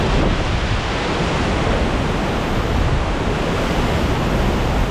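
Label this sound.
wind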